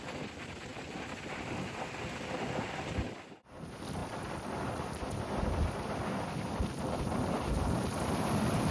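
Wind rushing over the microphone at the open window of a moving truck: a loud, steady roar with irregular low thumps of buffeting. It breaks off briefly about three and a half seconds in.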